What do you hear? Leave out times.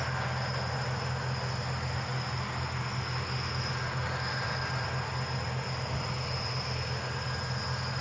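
Palesse GS12 combine harvester running steadily as it harvests, a constant low drone. Over it, crickets chirp without pause in a steady high tone.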